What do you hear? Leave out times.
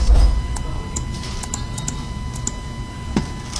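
Computer keyboard clicks, typed in short irregular runs as an equation is entered into a calculator program.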